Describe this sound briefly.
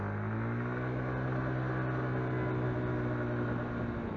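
Motorcycle engine running while riding.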